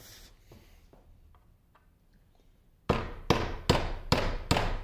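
Hammer striking a pin punch in steady, sharp blows, a little over two a second, driving a taper pin out of a 1950 LeBlond Regal lathe's quick change gearbox. The blows start about three seconds in, after a few faint handling clicks, and come about six times.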